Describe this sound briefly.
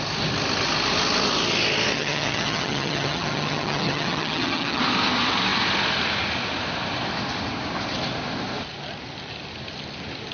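City buses in street traffic.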